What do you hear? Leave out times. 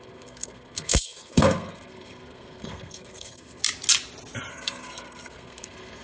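Hand wire stripper snapping shut on blower motor leads as it strips the insulation: a series of sharp clicks, several in close pairs.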